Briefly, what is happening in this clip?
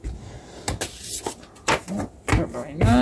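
Sheets of patterned paper being lifted, slid and set down on a paper trimmer and cutting mat.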